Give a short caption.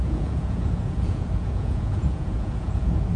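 Metro-North commuter train running along the track with a steady low rumble.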